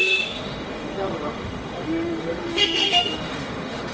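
Vehicle horn tooting twice, once briefly and then a longer toot about two and a half seconds later, over background voices.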